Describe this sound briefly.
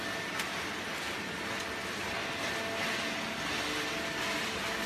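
Horizontal hydraulic waste-paper baler running: a steady mechanical hum with a few held tones under broad machine noise.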